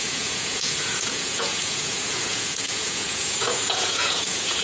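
Hot oil sizzling steadily in an aluminium kadai around dry red chillies and a bay leaf being tempered, with a few small pops.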